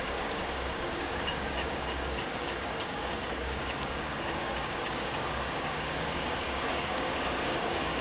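Small low-temperature-differential Stirling engine model running, its brass flywheel spinning steadily while the mechanism makes a fast, even, high ticking.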